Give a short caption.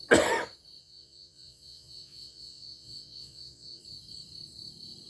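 Insect chirping in a steady, rapid pulse.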